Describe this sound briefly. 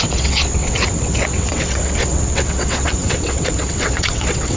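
Close-up mouth sounds of a person chewing grilled sausage: scattered wet clicks and smacks.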